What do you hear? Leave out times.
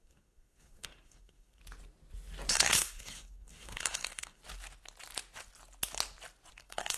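Hands kneading and stretching clear slime mixed with crushed eyeshadow, blush and lipstick, making sticky crackling and popping sounds.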